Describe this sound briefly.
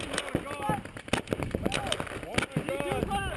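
Paintball markers firing in an exchange of fire: sharp pops spread irregularly, often several in quick succession, with players shouting across the field.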